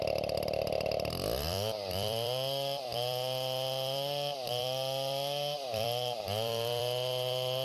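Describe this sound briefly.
Stihl chainsaw ripping lengthwise along a large log.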